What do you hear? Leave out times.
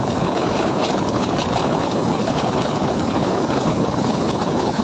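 Steady rush of wind on the microphone over the running noise of a moving Indian Railways passenger train.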